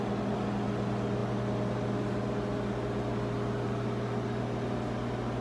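Microwave oven running: a steady low hum over a soft even rushing noise.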